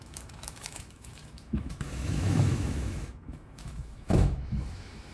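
A hardcover picture book being handled: a few light clicks, then a rustling slide of pages and cover, then one sharp thump about four seconds in.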